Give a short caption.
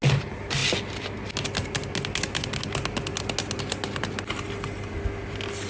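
Close-up handling sounds of skincare products: quick clicks, taps and scrapes in several short takes.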